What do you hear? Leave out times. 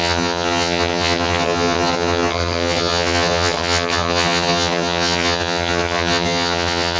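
Several people's voices talking over one another in a crowd, over a steady low vehicle engine rumble.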